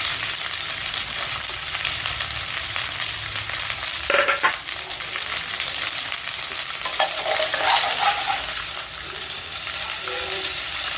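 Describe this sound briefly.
Yakisoba noodles and sliced sausage sizzling in a nonstick frying pan as a metal spatula stirs and scrapes them.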